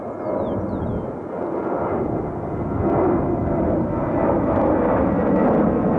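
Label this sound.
jet airliner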